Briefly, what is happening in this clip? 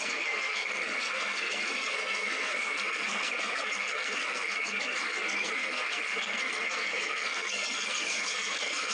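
High-pressure washer jet spraying water onto a motorcycle.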